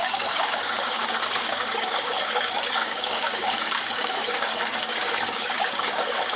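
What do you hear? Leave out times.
Water running steadily over a DIY miller table, a continuous trickling wash as it carries black sand concentrate down the tray to separate out small pieces of gold.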